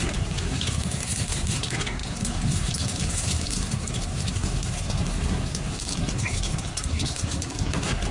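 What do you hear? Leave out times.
Bolani frying in hot oil in a wok over a wood fire: steady sizzling with crackling from the burning wood and scattered clicks of a fork and spatula on the pan.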